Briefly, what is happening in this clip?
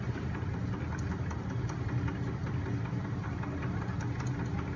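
Home-built magnet engine demonstrator running steadily: a battery-powered electric motor spinning a flywheel on a crankshaft, giving a steady low mechanical hum with faint clicking over it.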